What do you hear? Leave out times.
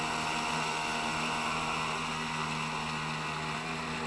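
Small outboard motor driving a small boat.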